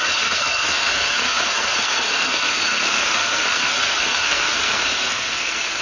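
Cordless drill motor running steadily with a high whine, driving a line spooler that strips old monofilament off a reel spool. It eases slightly near the end.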